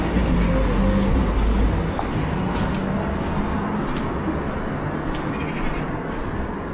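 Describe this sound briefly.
Street ambience.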